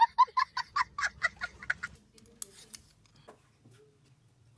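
A small child laughing hysterically in quick, high-pitched bursts, about six a second, for about two seconds. A few faint knocks follow.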